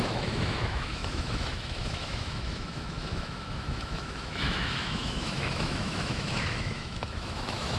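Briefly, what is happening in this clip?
Wind rushing and buffeting over the microphone of a skier's camera during a fast descent, mixed with the hiss and scrape of skis on packed snow that swells with each turn.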